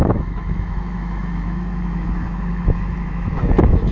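Diesel engine of a JCB backhoe loader running steadily while it digs, with a few short knocks about a third of a second in, near three seconds and near the end.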